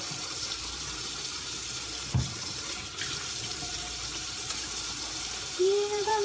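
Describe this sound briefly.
Kitchen sink tap running for hand washing: a steady rush of water.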